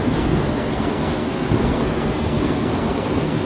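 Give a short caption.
Heavy rain pouring down steadily in a thunderstorm, with strong wind gusting through it.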